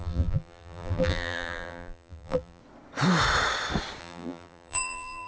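A woman waking in bed, moving about with soft rustles and thumps, then letting out a long drawn-out sigh about three seconds in. A steady ringing tone starts sharply near the end.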